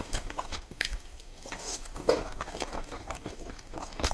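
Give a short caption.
A person biting into and chewing large soft dumplings: a dense run of wet, irregular mouth clicks and smacks.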